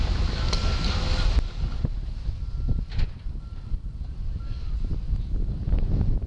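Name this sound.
reversing alarm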